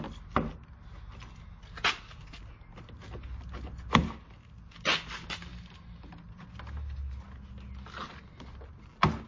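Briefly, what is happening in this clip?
Plastic retaining clips of a 2015 Ford F-150's headlight trim bezel snapping and popping loose as the piece is pried off by hand: a dozen or so sharp snaps and knocks at irregular intervals.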